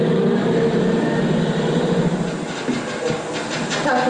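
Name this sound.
bus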